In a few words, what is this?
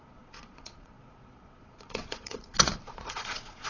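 plastic wrap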